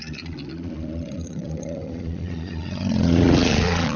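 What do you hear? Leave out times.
A procession of touring motorcycles rumbling past one after another.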